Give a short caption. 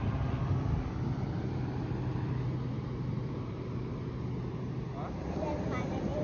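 A vehicle's engine running with a steady low hum.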